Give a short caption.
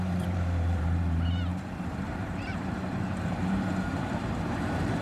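Kubota DC70 rice combine harvester's diesel engine and threshing gear running steadily under load while cutting rice.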